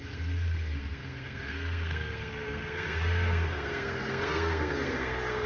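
Snowmobile engine approaching while towing a sled, getting louder, its pitch rising and falling repeatedly as the throttle changes.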